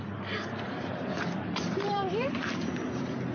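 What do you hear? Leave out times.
Scattered faint children's calls and shouts with rubbing and knocking from a handheld camera being moved around.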